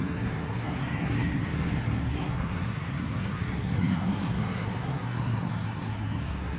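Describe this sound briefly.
Steady noise of road traffic and running vehicle engines, with a low, even hum underneath.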